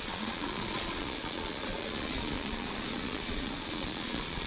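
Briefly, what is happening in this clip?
Lego trains running steadily on plastic track: a continuous hum and whir of their small electric motors and wheels.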